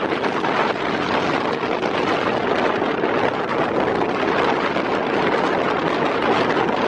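Steady rushing noise of a passing catamaran workboat's engines and churning wake, mixed with wind buffeting the microphone.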